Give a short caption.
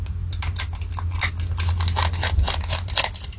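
Small screwdriver turning a screw in a clear plastic nebuliser housing: a string of light clicks and scrapes of metal on plastic.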